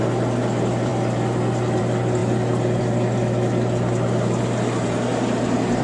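Saltwater reef aquarium's pumps and circulating water: a steady rushing water noise with a low, even hum.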